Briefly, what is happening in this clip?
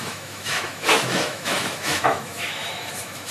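Handling noises.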